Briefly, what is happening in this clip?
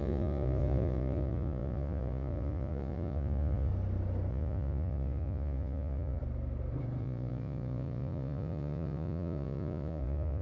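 Honda XL750 Transalp's 755 cc parallel-twin engine running at a steady cruise over a gravel road.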